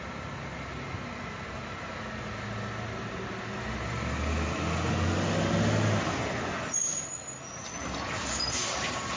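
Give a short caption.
Automated side-loader garbage truck working at the curb.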